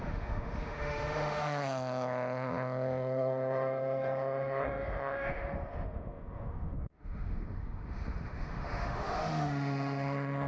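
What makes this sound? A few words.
rally car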